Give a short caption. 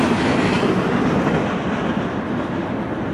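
Intermodal freight train's double-stack well cars rolling past, a steady loud clatter of wheels on rail.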